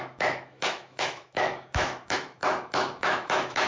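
One person clapping hands in a steady rhythm, about a dozen sharp claps that quicken slightly toward the end.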